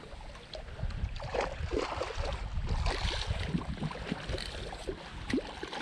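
Low rumble and rustling handling noise with many small scattered clicks and knocks, from rod-and-reel fishing gear being worked during the fight with a hooked tarpon.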